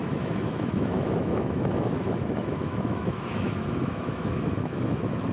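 Loud wind buffeting the microphone over the road and engine noise of a moving vehicle, starting abruptly a moment in and holding steady.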